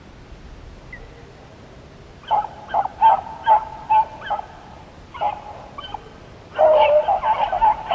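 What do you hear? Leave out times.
Beagles baying in runs of rapid, high bawls, the voice of rabbit hounds on a track.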